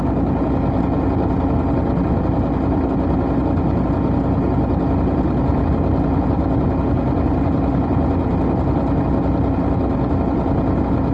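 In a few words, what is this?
bus engine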